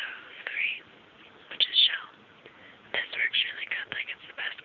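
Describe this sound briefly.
A person whispering throughout, quietly.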